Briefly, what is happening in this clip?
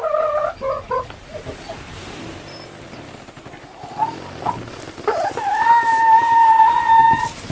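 Hen giving two long, drawn-out calls.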